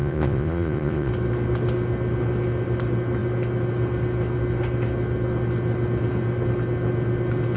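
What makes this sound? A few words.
hum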